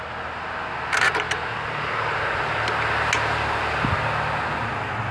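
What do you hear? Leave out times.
Sharp metal clicks from a hitch-mount bike rack's bracket and hardware being handled.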